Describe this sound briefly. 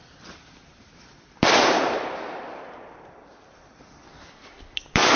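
Firecrackers going off one at a time on the ground.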